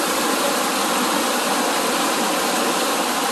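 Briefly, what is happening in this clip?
Mountain stream rushing over boulders and a small waterfall: a steady, even rush of water.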